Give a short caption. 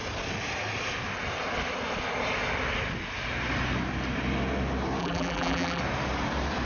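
Road traffic noise from passing vehicles.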